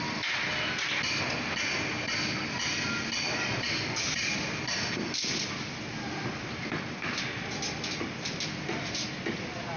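Construction-site hammering on metal, about two strikes a second, thinning to scattered clanks and knocks after about six seconds.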